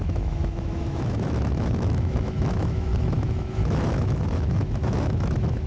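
Ski-Doo snowmobile engine running steadily under way, with wind rushing over the microphone.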